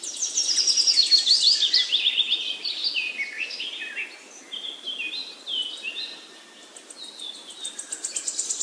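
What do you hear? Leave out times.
Songbirds chirping and singing.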